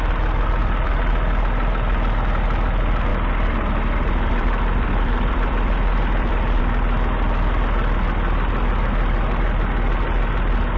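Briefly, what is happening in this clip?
Massey Ferguson 135's 2.5-litre three-cylinder diesel engine running steadily under load as the tractor pulls a two-furrow mounted plough through the soil.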